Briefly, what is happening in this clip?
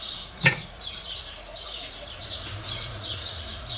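Small birds chirping over and over.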